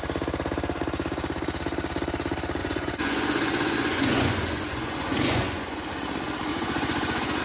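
Predator 212cc single-cylinder engine with a Stage 2 kit running on a small ATV, first with a steady, even firing beat. From about three seconds in it runs louder, its pitch rising and falling as the throttle is worked.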